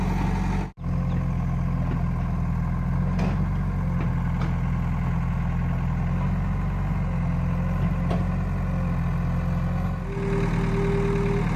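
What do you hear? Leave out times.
JCB 3DX backhoe loader's Kirloskar diesel engine running steadily while the backhoe digs.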